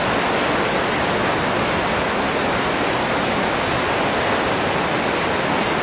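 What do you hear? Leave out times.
Ocean surf as a steady, even wash of noise, with no single wave breaking out from it.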